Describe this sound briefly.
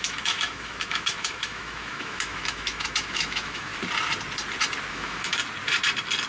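Small metal screws and fittings clicking and rattling as they are handled by hand and set into an MDF spoilboard: a quick, irregular run of light clicks.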